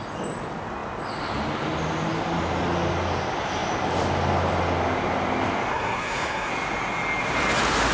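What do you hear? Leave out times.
Road traffic noise.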